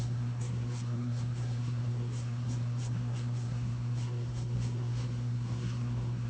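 Pencil scratching on paper in many short, separate strokes as small arcs are drawn, over a steady low hum.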